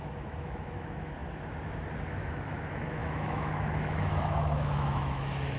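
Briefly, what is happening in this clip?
Airport and traffic background noise with a steady low hum.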